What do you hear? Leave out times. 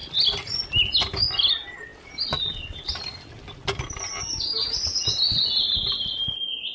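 Birds chirping over a faint steady patter and scattered small clicks, likely water trickling from a miniature hand pump into a pond.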